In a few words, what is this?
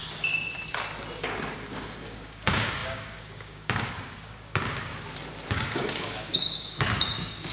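buzzer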